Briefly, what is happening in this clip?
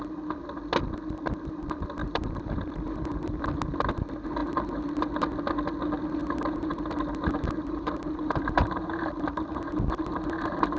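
Engine of the vehicle carrying the camera running at a fairly steady pitch through traffic, with many short clicks and knocks scattered throughout.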